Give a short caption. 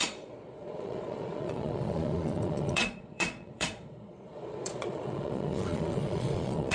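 Hand hammer striking a red-hot 80CrV2 steel knife blade on a small cast steel anvil, drawing out the blade, with sharp ringing blows.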